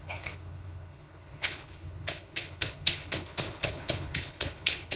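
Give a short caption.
Stone pestle pounding roasted dried chilies, garlic and shallots in a stone mortar for laab chili paste.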